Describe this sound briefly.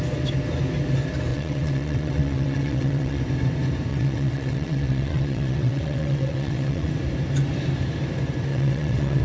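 Steady low outdoor rumble.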